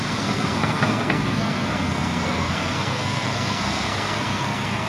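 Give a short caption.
Liebherr 904 wheeled excavator's diesel engine running steadily as it digs, a constant low hum under a broad hiss.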